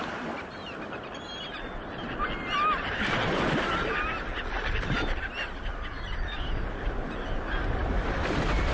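Seaside ambience: many birds calling in short chirps over the wash of waves, with a swell of surf about three seconds in and wind rumbling on the microphone toward the end.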